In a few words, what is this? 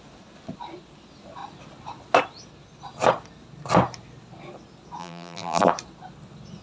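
knife chopping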